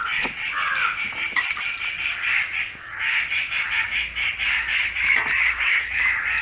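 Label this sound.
crow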